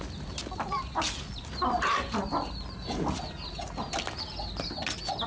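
Aseel chickens clucking in short, scattered calls, the loudest about two seconds in, over a constant thin peeping of chicks. A few sharp clicks come between the calls.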